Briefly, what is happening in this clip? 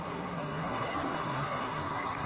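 A motor vehicle passing at a distance.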